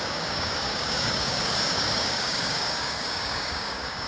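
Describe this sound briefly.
Small waves breaking and washing up a pebble beach.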